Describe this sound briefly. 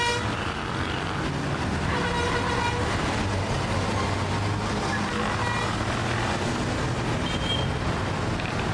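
Busy street traffic: vehicle engines running steadily, with car horns honking several times.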